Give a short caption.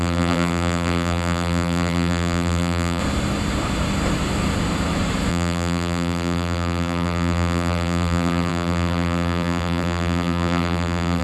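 Steady mechanical rumble and hiss with a constant low hum, unbroken throughout.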